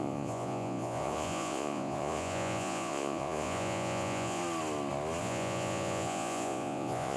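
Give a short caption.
Yamaha Jupiter Z's four-stroke single-cylinder engine is revved again and again through a rebuilt racing silencer with a short baffle and a 38 mm outlet.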